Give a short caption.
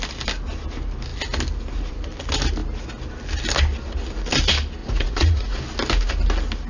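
Book packaging being torn and pulled open by hand.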